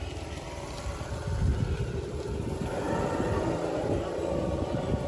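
Wind buffeting the microphone, with the rumble of a passing road vehicle that swells in the middle and then fades.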